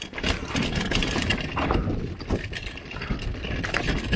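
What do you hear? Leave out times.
Hardtail mountain bike rattling down a rough dirt trail: a constant clatter of chain and frame knocks with rapid, irregular clicks over the rush of tyres on dirt.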